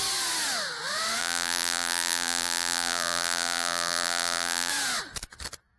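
GEPRC CineLog 35 FPV quadcopter's brushless motors and propellers whining, picked up by the camera mounted on the drone, the pitch rising and falling as the throttle changes, with a deep dip about half a second in. Near the end there are a few sharp knocks as the drone comes down at ground level, and the motors stop.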